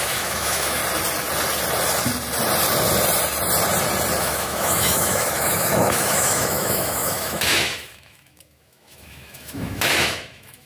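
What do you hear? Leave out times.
Rows of matchsticks catching one after another in a chain.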